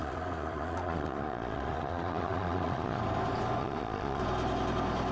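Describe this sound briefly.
KiHa 110 series diesel railcar heard from inside the cabin, pulling away from a station.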